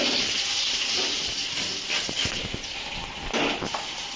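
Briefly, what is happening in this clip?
A blunt kitchen knife cutting through watermelon, crunching through the rind.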